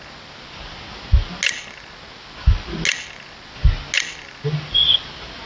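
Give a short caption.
A computer mouse clicking out letters on an on-screen keyboard.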